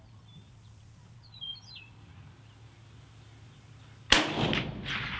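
A single shot from a Soviet Mosin PEM sniper rifle fitted with a Bramit suppressor, about three and a half seconds in: a sharp report with a trailing echo of about a second.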